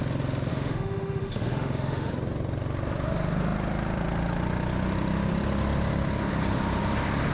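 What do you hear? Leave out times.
Go-kart's small petrol engine running under throttle through laps of an indoor track, its pitch rising and falling as the kart speeds up and slows for corners.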